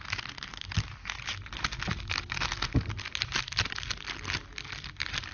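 Thin clear plastic packet crinkling and rustling as hands rummage through the rubber balloons and sticker sheet inside it: a dense, irregular run of small crackles.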